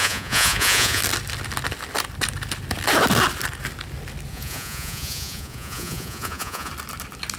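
Small blue foam beads in a plastic box being handled, with loud crinkly rattling bursts. Then a softer, steady hissing patter for about three seconds as the beads pour out onto slime.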